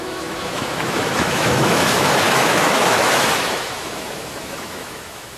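A single rushing whoosh of noise, like a wave of surf, that swells to a peak about three seconds in and then slowly dies away.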